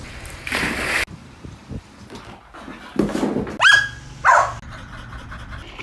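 Springerdoodle puppy giving two high-pitched barks, about half a second apart, some four seconds in. A short burst of noise comes about a second in.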